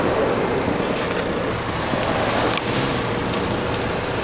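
Steady noise of a car idling, with one sharp click a little under three seconds in.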